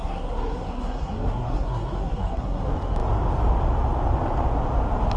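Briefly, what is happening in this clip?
City street traffic: a steady low rumble of passing cars on a busy boulevard.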